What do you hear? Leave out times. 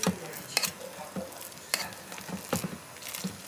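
Stovetop cooking: a utensil clicking and scraping irregularly against a pot or pan over a light sizzle.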